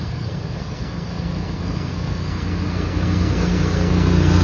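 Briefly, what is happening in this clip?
A motor vehicle driving along the road, growing louder as it approaches.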